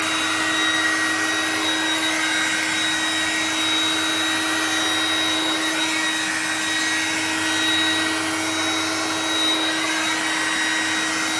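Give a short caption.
Vacuboy handheld vacuum cleaner, switched to 230 V mains, running steadily at full power as its carpet brush is worked over a carpet: a steady motor whine over the rush of air.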